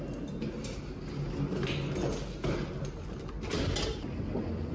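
A door being handled: a few light knocks and two sharp clunks about a second apart, over a steady low hum.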